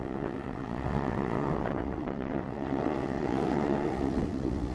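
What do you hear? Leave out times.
Steady roar of a formation of Aermacchi MB-339 jet trainers' turbojet engines passing overhead, mixed with wind buffeting the microphone.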